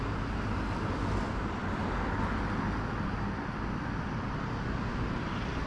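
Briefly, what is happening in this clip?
Road traffic passing close by: a steady rumble of cars.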